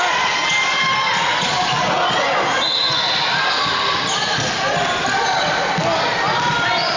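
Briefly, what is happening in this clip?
A basketball being dribbled on a hardwood gym floor during a game, under a steady background of voices from players and spectators echoing in the hall.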